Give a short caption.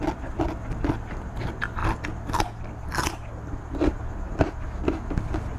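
A person chewing a mouthful of spicy Thai seafood salad with raw vegetables.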